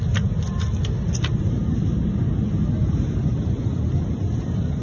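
A steady low rumble, with a few sharp clicks in the first second and a half as a plastic yogurt tub is pulled off a shelf and handled.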